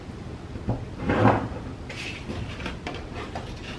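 Pencil drawing lines along a clear gridded ruler on paper, with the ruler shifted and the paper handled, in a few short scrapes and rustles; the loudest scrape comes about one and a half seconds in.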